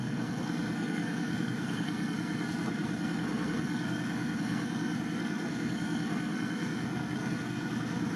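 Off-road prototype buggy's engine idling steadily at close range.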